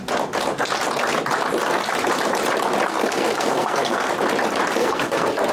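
Audience applauding: many hands clapping in a dense, steady patter that starts suddenly.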